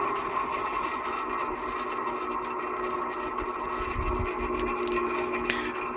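Salvaged treadmill DC motor belt-driving a small wood lathe at its lowest speed setting, about 320 rpm: a steady running hum with faint steady whining tones.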